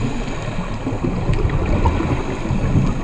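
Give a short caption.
Muffled underwater sound picked up through a camera housing.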